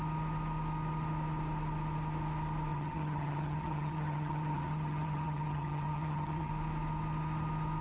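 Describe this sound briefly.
Bell 47 helicopter heard from inside its bubble cockpit: a steady drone of the piston engine and rotor.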